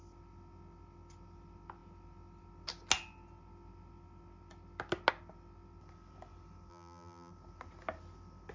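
Kitchen handling sounds: sharp knocks and clicks of plastic tofu-pack trays and a stainless steel mixing bowl as silken tofu is turned out into the bowl. The loudest is a knock about three seconds in that rings briefly, then a quick double click about five seconds in and a few lighter taps near the end, over a steady low hum.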